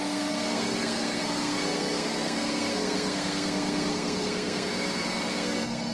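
Harbor Freight Fortress 5-gallon 225 PSI air compressor running steadily through its break-in, with the drain valve and regulator open so the pumped air escapes freely: a low rumble. Its tone shifts slightly near the end.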